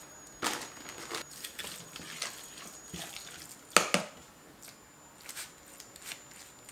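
Plastic bag crinkling as chopped parsley is shaken out of it, then a metal spoon stirring and scraping a wet minced-meat topping in a clear bowl, with a sharp clink of spoon against bowl about three and a half seconds in, the loudest sound. Near the end a spoonful of topping is scooped out onto the dough.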